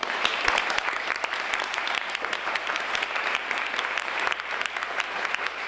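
Audience applauding: many hands clapping, breaking out suddenly and going on steadily as an award recipient is called forward.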